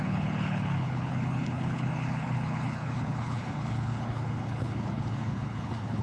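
Steady low hum of a running motor vehicle engine, stepping slightly lower in pitch about half a second in. One sharp thump of a soccer ball being kicked about four and a half seconds in.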